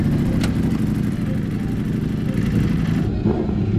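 Motorcycle engine running, a loud low rumble.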